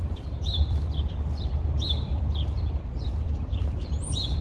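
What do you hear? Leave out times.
Small birds chirping.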